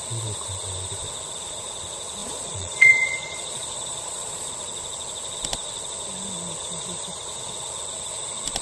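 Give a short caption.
Evening outdoor ambience with a steady high-pitched insect drone. A few short clinks and ticks stand out.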